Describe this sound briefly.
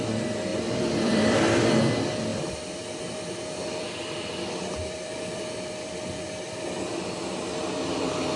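Shark Navigator upright vacuum cleaner running steadily on carpet, its motor hum swelling louder several times as it is pushed back and forth, loudest when it passes right by.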